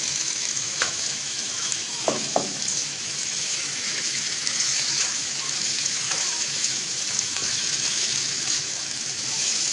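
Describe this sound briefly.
Sliced onions sizzling as they fry in a nonstick wok, with the occasional scrape and tap of a plastic spatula stirring them.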